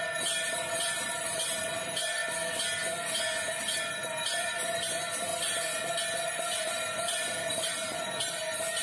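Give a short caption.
Temple bells and drum sounding continuously, a rapid, even clanging with steady ringing tones.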